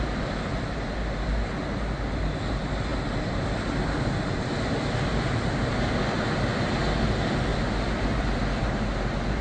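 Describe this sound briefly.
Ocean surf breaking on a beach: a steady wash of noise with a low, uneven rumble beneath it.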